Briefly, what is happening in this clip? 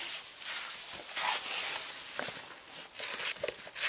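Rustling and scuffing of a waterproof backpack's TPU-laminated ripstop nylon fabric and its straps as it is handled and lifted onto the back, in irregular bursts.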